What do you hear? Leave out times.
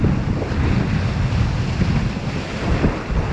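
Heavy wind buffeting an action camera's microphone, over water splashing and rushing against a windsurf board moving through choppy water.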